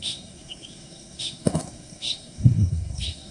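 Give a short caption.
Spotted doves cooing.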